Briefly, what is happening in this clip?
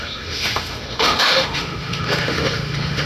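Metal pots, lids and dishes clinking and knocking as they are washed by hand in a basin of water.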